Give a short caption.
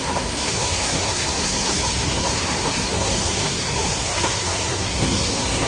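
Electroslag welding in progress: a steady hiss over a low, constant hum.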